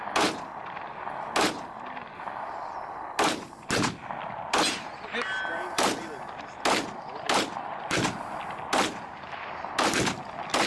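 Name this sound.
rifle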